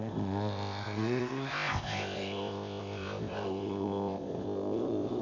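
Sport motorcycle accelerating hard through the gears: the engine note climbs and drops sharply at three upshifts about a second and a half apart, then holds a steady note that slowly sinks.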